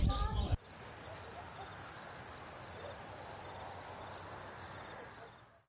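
Crickets chirping in an even, rapid rhythm, high-pitched, over low background noise; it cuts off suddenly near the end.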